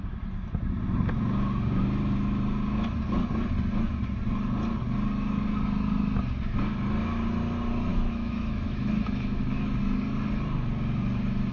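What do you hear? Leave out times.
Kawasaki Brute Force 750 ATV's V-twin engine running under way on a trail, its pitch rising and falling with the throttle.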